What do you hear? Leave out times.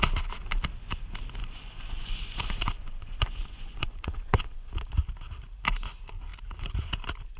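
Skis running and turning through soft snow, a steady hissing scrape, with wind buffeting the camera microphone as a low rumble and frequent sharp knocks.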